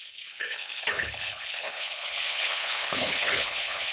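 Chopped tomatoes and green chillies sizzling as they hit hot oil in a kadhai of frying onions and capsicum, stirred with a metal slotted spoon. The sizzle grows louder after about two seconds.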